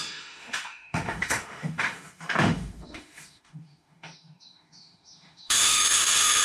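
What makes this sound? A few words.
power saw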